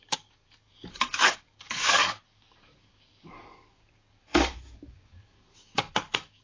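Steel bricklaying trowel clinking and scraping against firebrick while mortar is spread on the joints: a run of sharp clinks and short scrapes, with one heavier knock a little past halfway.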